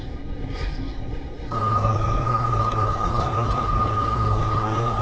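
Commercial espresso machine pulling a shot: its pump comes on about one and a half seconds in with a steady whine over a low hum and runs evenly while the espresso pours. A couple of light metal clicks come before it, as the portafilter is seated.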